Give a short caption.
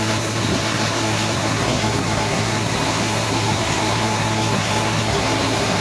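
Massey Ferguson 240 tractor's three-cylinder diesel engine running steadily at an even speed as the tractor drives along, heard from the driver's seat beside the upright exhaust stack.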